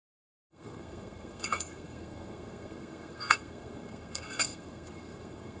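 A loose ceramic part inside the clear glass bulb of a Panasonic 300 W metal halide lamp clinking against the glass as the lamp is tilted by hand: three light clinks, the last one doubled.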